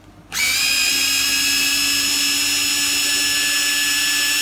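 Cordless electric screwdriver running with a steady whine for about four seconds, starting about half a second in and stopping just before the end, as it unscrews the two-part axle of a Bugaboo Bee Plus stroller's front wheel.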